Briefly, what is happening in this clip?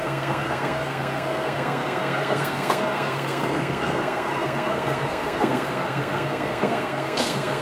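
Kintetsu 8810-series electric train running at a steady pace: an even rumble of wheels on rail with a steady low motor hum and a faint steady whine, and a few light clicks.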